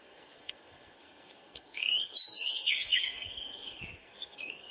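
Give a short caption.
A songbird singing.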